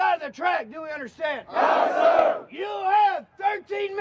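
A drill instructor shouting orders in short bursts, answered about two seconds in by a platoon of recruits yelling a reply in unison for about a second, then the single shouting voice again.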